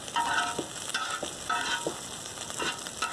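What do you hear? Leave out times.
Meat and sliced onion sizzling steadily in a wide steel frying disc over a campfire. A metal utensil scrapes across the pan again and again as the pieces are stirred; those scrapes are the loudest sounds.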